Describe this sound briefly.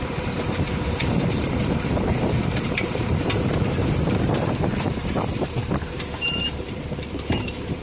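Massey Ferguson tractor engine running steadily while pulling a maize planter across the field.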